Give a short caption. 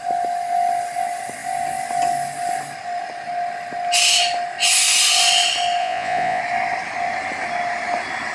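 A Japanese level-crossing alarm rings steadily throughout.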